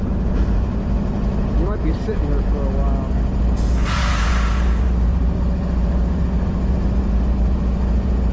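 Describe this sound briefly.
Norfolk Southern diesel freight locomotives running with a steady low engine hum.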